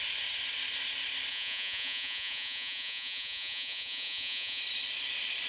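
24-volt DC motor of a hand-built linear actuator running under power, retracting the rod: a steady whirring whine that starts suddenly, with a higher whine joining about two and a half seconds in.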